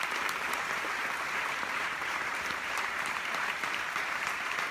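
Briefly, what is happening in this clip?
Audience applauding: dense, continuous clapping that holds steady throughout.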